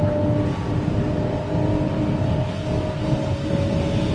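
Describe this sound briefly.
Inside a Waratah Series 2 (B set) electric train under way: steady running rumble with a whine of several steady tones from the traction equipment.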